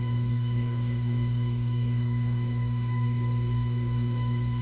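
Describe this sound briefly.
Steady electrical mains hum, a low, unchanging drone with fainter higher overtones, and nothing else heard over it.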